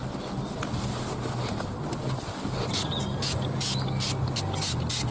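Hand spray bottle squirting onto a plastic headlight lens: a quick run of short hissing sprays, about three a second, starting about halfway in, after soft cloth wiping on the lens.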